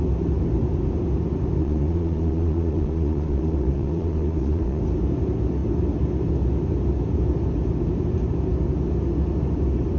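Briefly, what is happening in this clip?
Steady rumble of engine and airflow noise inside a jet airliner's cabin, heard from a window seat in flight.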